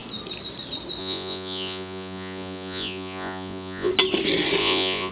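Steel cup and pan clanking and scraping as the excess cooking water is scooped off boiled green gram (mung beans), louder from about four seconds in. Birds call in the background: a thin high whistle at first, then short falling chirps.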